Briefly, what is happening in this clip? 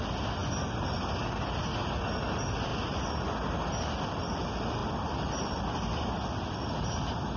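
Crickets chirping in a steady high trill.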